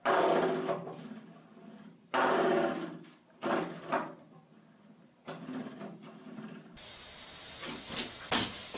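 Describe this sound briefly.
Puppies playing with spring door stoppers: the coiled springs are flicked and bitten, so they twang and rattle in quick irregular strokes, mixed with puppy growls. The sound breaks off and restarts at the cuts between clips.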